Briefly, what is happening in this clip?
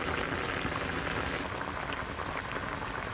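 Pan of clams steaming in butter and a splash of water under a plate used as a lid, bubbling and sizzling steadily with small crackles as the shells steam open.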